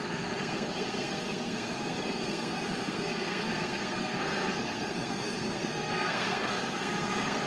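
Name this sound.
airplane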